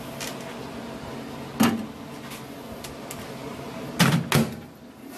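Microwave oven being loaded and shut: a knock about one and a half seconds in, then the door swung shut with two sharp latch clicks, followed by a short high keypad beep.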